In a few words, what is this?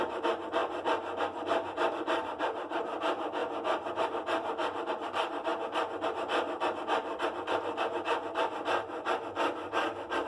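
scraping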